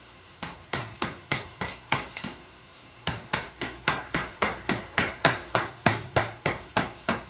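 A bottle of Titebond III wood glue being shaken hard, giving a steady run of sharp knocks about three or four a second, with two short pauses, as the glue slaps inside: mixing glue that has settled from sitting.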